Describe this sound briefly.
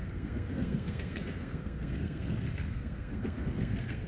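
Freight train cars rolling past close by: a steady rumble of steel wheels on rail, with frequent sharp clicks as the wheels cross rail joints.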